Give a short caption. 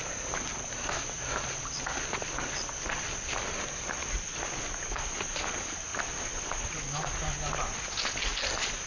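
Footsteps of several people walking on a paved trail scattered with dry leaves, a steady run of scuffs and light crunches, with faint voices now and then in the distance.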